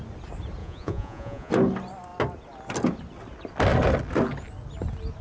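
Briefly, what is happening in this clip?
A car door being opened and slammed shut. There are several clunks and knocks.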